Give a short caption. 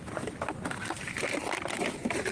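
Empty plastic drink bottles crackling and crinkling as they are flattened and handled, a rapid, irregular run of sharp clicks.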